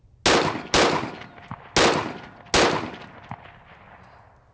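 Four rifle shots from an AR-15 fired standing, in an uneven string with longer gaps between the second and third shots, each followed by a rolling echo. Two fainter knocks come about three-quarters of a second after the second and fourth shots.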